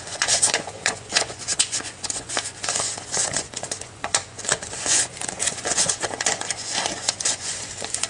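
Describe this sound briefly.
Tissue foil paper crinkling and crackling as it is folded and creased by hand, in many irregular sharp crackles.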